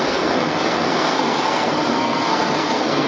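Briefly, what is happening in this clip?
Continuous harsh wall of amplified noise from a live experimental noise performance, dense and unbroken at an even, loud level, with a faint steady hum of tones under the roar.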